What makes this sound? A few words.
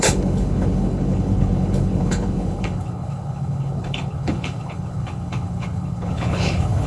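light fixture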